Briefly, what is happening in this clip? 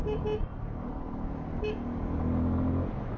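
Bajaj Pulsar F250's single-cylinder engine running under throttle.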